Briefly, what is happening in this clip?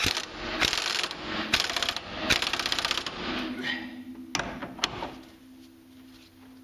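Tool work on the steering gearbox and pitman arm.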